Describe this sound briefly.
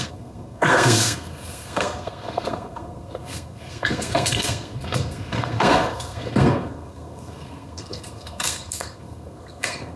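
Handling noise close to the microphone: scattered knocks, clicks and rustling as things are picked up and moved.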